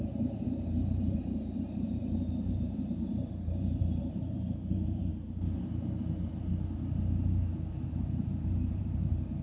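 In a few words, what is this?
chassis dynamometer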